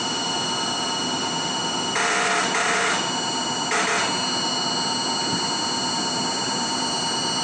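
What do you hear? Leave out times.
R42 subway car standing at an elevated station.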